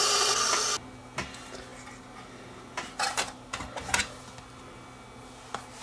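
HD DVD player's disc spindle motor spinning a Blu-ray disc with a steady whir, which stops about half a second in because the player cannot read the disc. A few faint clicks and taps follow from handling the stopped disc.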